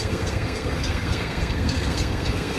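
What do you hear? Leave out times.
Freight train of covered hopper cars rolling past: a steady low rumble of steel wheels on the rails, with light clicking on top.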